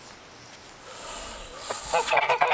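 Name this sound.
goose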